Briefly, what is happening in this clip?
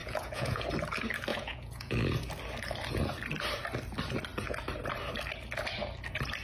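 A dog eating wet food (meat and vegetable pieces in broth) from a bowl: continuous fast, wet chewing and smacking of its jaws, with slurping.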